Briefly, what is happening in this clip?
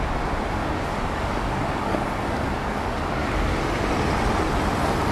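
Street traffic passing close by.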